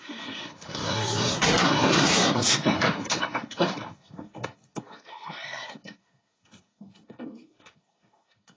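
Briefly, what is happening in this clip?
A pickup truck rolling back into a wooden porch: a loud crash of its load of lumber breaking through the porch railing.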